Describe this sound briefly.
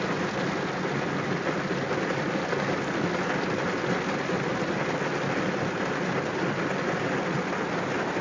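Heavy thunderstorm rain pouring down in a steady, unbroken hiss.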